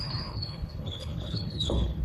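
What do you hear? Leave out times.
Rice and curry being mixed and eaten by hand from steel plates.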